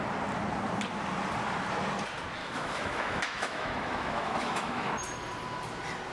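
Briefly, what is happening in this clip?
Street traffic noise: a steady hiss of cars on the road, with a few sharp clicks and knocks. The noise shifts abruptly a few times.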